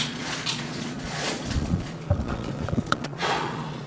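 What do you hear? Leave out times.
Clicks, knocks and rustles of someone handling things in a room over a steady electrical hum.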